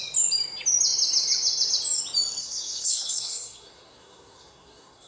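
Several birds singing in the treetops: overlapping series of rapid, high chirps at different pitches, fading out about three and a half seconds in.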